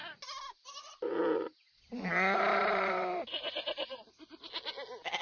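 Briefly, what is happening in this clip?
Domestic goats bleating, one long wavering call after another with short pauses between them. Some calls are higher and thinner than others.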